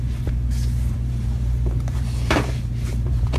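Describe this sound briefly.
Soft fabric rustling as a hand moves a shaggy bath rug.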